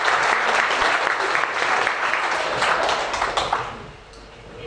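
A group of people applauding, which dies away about four seconds in.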